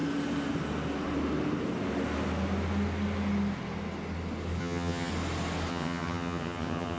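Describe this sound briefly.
Irish Rail 29000 class diesel multiple unit arriving at a station.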